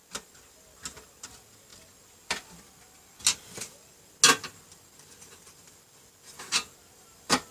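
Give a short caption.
Irregular sharp clicks and taps from hands wiring miniature circuit breakers: a screwdriver working the terminal screws and a wire knocking against the plastic breaker cases.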